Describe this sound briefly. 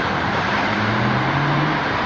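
Rush-hour road traffic: a steady wash of cars and buses passing.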